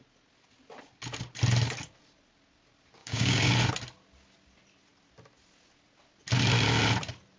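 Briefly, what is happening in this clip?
ZOJE industrial lockstitch sewing machine stitching fabric in short runs.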